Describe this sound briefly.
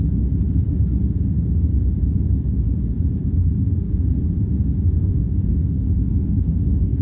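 Steady low rumble of a jet airliner's engines and airflow, heard inside the passenger cabin.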